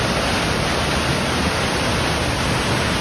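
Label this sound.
waterfall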